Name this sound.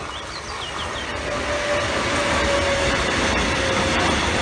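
freight train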